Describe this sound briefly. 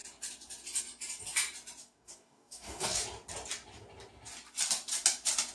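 A cockatoo's feet tapping and scraping on a tiled floor as it walks: an irregular run of short scuffs and clicks.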